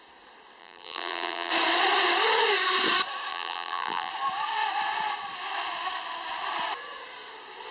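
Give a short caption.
A 225 mm FPV racing quadcopter's brushless motors and propellers whining, the pitch rising and falling with the throttle, in several short clips cut together.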